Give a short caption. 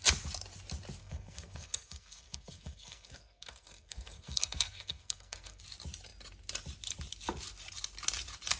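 A chef's knife sawing through the crisp crackling of a roast pork, the hard rind crunching and cracking in a quick run of small snaps and clicks.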